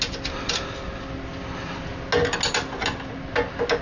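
Open-end wrench clicking against the steel lock nut on the bottom grub screw of a VW Beetle front beam as the nut is snugged down. There is a single click, then a quick run of metal clicks about halfway through and a few more near the end.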